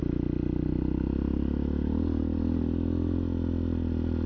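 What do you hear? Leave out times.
2020 CSC TT250 dual-sport motorcycle's single-cylinder engine running steadily under way on a gravel track. Its pitch climbs slowly.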